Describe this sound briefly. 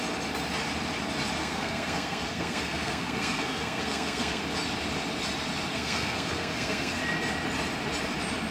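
A freight train's cars rolling past steadily, steel wheels running on the rails.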